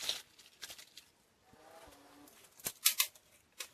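A few scattered light clicks and metal clinks from hands handling an aluminum square tube, a bolt and tools at a drill press, with a small cluster of them about three seconds in.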